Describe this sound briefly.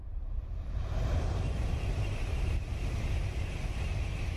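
N700A Shinkansen bullet train passing at speed.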